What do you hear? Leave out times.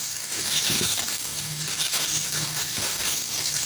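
Self-shielded flux-cored arc welding with Lincoln NR-305 5/64" wire fed through a long gooseneck gun.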